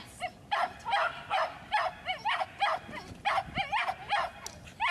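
A dog barking repeatedly in quick, even succession, about two to three barks a second.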